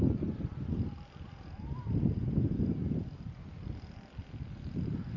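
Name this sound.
wind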